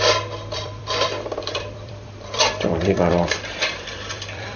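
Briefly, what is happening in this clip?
Large Victorian pottery meat plate being handled: a series of short clinks and scrapes of the ceramic over a low steady hum.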